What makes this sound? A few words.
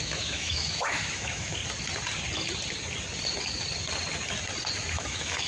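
animal call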